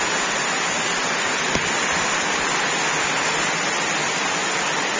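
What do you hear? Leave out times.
Steady, even hiss of rain falling, at a constant level throughout.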